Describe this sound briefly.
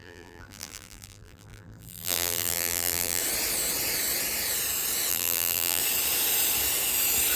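Aerosol hair-colour spray can hissing as it is sprayed onto hair.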